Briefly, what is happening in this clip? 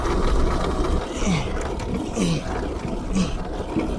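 Suzuki GSX-R600 motorcycle under way, its inline-four engine running beneath heavy wind rumble on the microphone.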